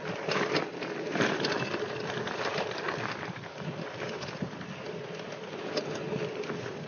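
Mongoose Selous mountain bike being ridden along a dirt track: steady tyre noise with the bike rattling and knocking over small bumps.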